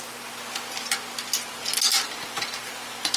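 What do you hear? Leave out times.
Scattered small clicks and ticks of hands handling and pulling apart a water pump's pressure switch, its metal and plastic parts knocking together.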